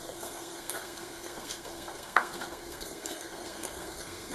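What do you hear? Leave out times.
Footsteps on a rubble-strewn concrete floor: scattered small crunches and ticks over a steady hiss.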